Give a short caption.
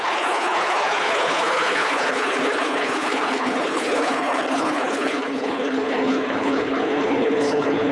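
Pack of NASCAR Cup Series stock cars racing past at full speed, their V8 engines blending into one loud, continuous drone, with voices from the crowd mixed in.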